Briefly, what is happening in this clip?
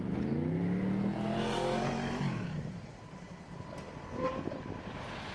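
Tatra T3 trams rolling over street track through a curved junction: steady wheel-on-rail rumble with a few brief squeals.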